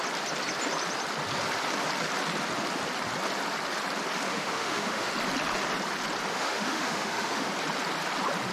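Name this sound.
river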